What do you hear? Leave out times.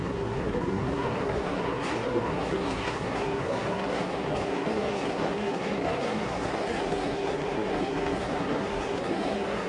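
R46 subway train pulling into an underground station: a loud, steady rumble of steel wheels on the rails, with a few short, high wheel squeals.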